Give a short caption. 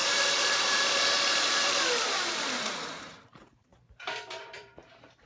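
Homemade 2x72-inch belt grinder running steadily on its 2 hp, 1800 rpm electric motor: a steady hum of several tones over a broad hiss.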